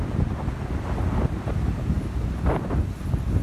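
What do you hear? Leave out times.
Strong wind buffeting the microphone, over which a DJI Spark quadcopter's propellers buzz as it flies overhead.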